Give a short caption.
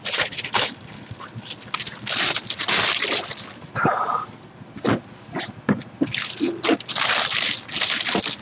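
Clear plastic bag crinkling and rustling in irregular crackles as a folded hockey jersey is pushed into it and handled.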